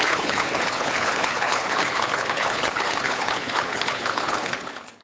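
A group of children and adults applauding together, dense continuous clapping that fades a little and then cuts off suddenly near the end.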